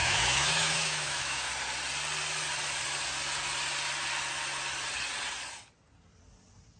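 Powered rotary scissors attachment on an EGO Power+ battery power head, trimming grass. Its electric motor spins up with a rising whine in the first second, then runs steadily with a loud whirring hiss, and stops suddenly about six seconds in.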